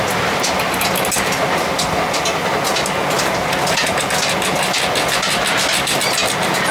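Small irregular metal clicks and taps of a bolt, nut and washer being handled and threaded by hand into a steel angle bracket, over a faint steady hum.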